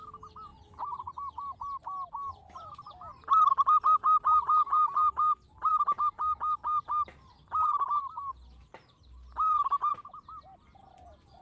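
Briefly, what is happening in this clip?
Zebra dove (perkutut) cooing.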